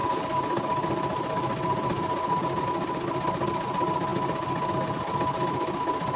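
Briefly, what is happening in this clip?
Computerized home embroidery machine stitching a design: a steady, rapid needle rattle with a steady whine over it.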